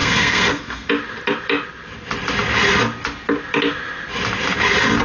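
A .046 nut-slotting file rasping back and forth in a string slot of the nut, deepening a slot started with a razor saw. It makes a few slow rubbing strokes, with sharp little ticks in between.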